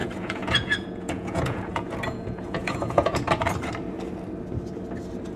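Irregular clicks, knocks and scraping as a computer power supply's circuit board and wiring harness are worked out of its metal casing by hand, over a steady low hum.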